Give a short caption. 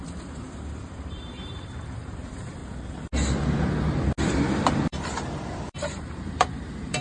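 Metal spatula clinking and scraping against a large flat tawa griddle as chopped tomatoes are stirred into sizzling masala.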